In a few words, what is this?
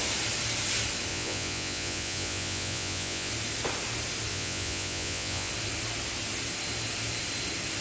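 forging hammer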